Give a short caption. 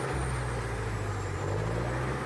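Engine of a ZIL-131 six-wheel-drive army truck labouring under load in deep mud.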